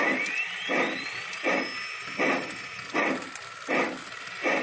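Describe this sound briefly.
Steam locomotive exhaust chuffing.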